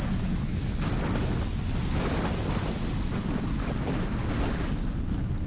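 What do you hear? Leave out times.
Wind rumbling steadily on the microphone of a camera mounted outside a moving car, mixed with road noise from the car driving on wet tarmac.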